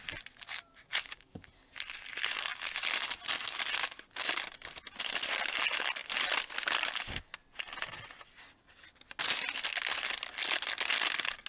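A few scissor snips through a thin paper bag, then the paper crinkling and rustling as it is torn and opened, in three long stretches with short pauses between.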